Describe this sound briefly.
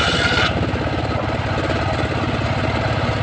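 Homemade engine-driven circular sawmill running steadily.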